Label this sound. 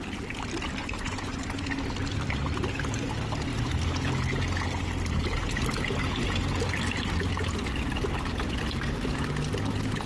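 water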